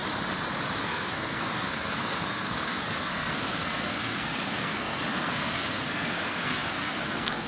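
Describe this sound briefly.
Water rushing steadily through a fish ladder, a strong current making an even, continuous rush.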